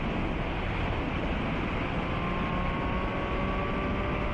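Motorcycle at highway speed: a steady rush of wind on the microphone, with the engine's drone under it and a faint engine tone rising slowly from about halfway through.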